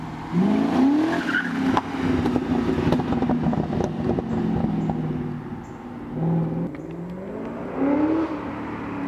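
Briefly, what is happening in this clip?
BMW E39 M5 V8 with its muffler deleted, revving and accelerating hard several times.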